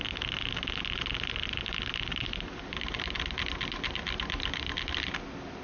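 Fast typing on a Mode Sixtyfive 65% custom mechanical keyboard: lubed and filmed Cherry MX Black Ultraglide linear switches in a POM plate, isolated top mount, ePBT keycaps. The keystrokes come as a rapid run of clicks, break off briefly a little over two and a half seconds in, resume, and stop about five and a half seconds in.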